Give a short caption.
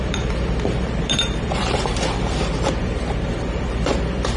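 A spoon clinking and scraping against a bowl while stirring, with irregular sharp clinks over a steady low hum.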